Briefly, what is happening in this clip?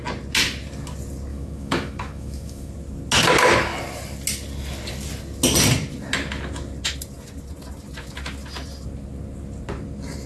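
Steel socket, extension and wrench clinking and clicking together in hand as they are put together and set on a motorcycle engine's oil drain plug. About a dozen separate sharp clinks.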